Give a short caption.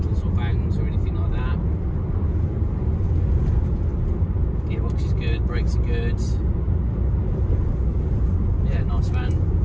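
Cabin noise of a Citroen Dispatch 1.6 BlueHDi diesel van on the move, a steady low engine and road rumble.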